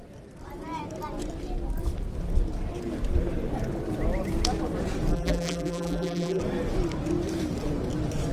The market is getting crowded and busy. You can buy vegetables, fruits and meet.